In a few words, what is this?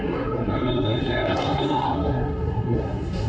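carrom striker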